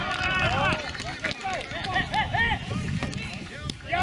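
Several people shouting and cheering at once as a penalty kick goes in for a goal, with short excited calls overlapping over a low rumble. A single sharp knock comes near the end.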